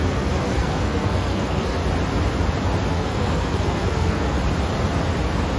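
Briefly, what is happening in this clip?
Water rushing over an indoor sheet-wave surf simulator: a steady, unbroken rush with a low rumble underneath.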